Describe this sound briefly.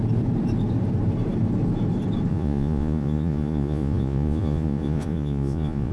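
Cabin noise of an Airbus A330-200 touching down and rolling out on the runway: a loud, steady rumble of engines, airflow and wheels, with the ground spoilers raised on the wing.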